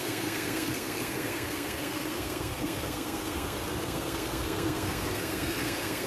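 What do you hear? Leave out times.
A small moorland stream running over rocks.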